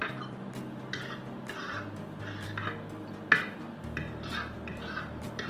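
Metal spoon and fork scraping and clinking on a large platter, scooping up leftover noodles in a string of short scrapes, with one sharper clink about three and a half seconds in.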